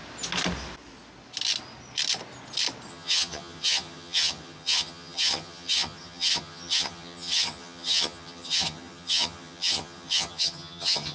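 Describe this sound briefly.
Hand ratchet turning a spark plug socket to unscrew a motorcycle spark plug.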